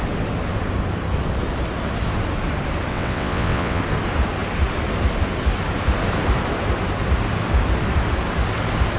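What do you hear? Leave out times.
Sea surf washing up the beach in a continuous hiss that swells and eases, with wind buffeting the microphone in low gusts.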